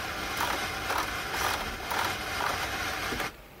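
Car radio's rotary knob being turned to scroll through the station list, heard faintly over a steady hiss, stopping shortly before the end.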